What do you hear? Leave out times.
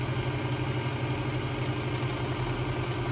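Work Sharp Ken Onion Edition electric belt sharpener running steadily with a low hum, driving a leather stropping belt on its blade grinding attachment while a Damascus straight razor's edge is held against the belt.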